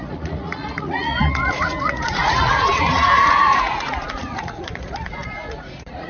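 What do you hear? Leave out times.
Middle-school cheerleaders chanting a cheer in unison.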